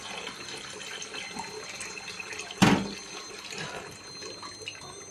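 Kitchen tap running as a glass is filled with drinking water, with one sharp knock about three seconds in.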